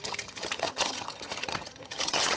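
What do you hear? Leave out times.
Thin clear plastic bag crinkling and rustling as hands handle and open it.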